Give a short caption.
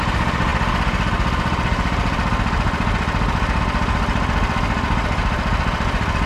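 Frontier OS27 bandsaw mill running steadily under its petrol engine while its band blade cuts along a Scots pine log.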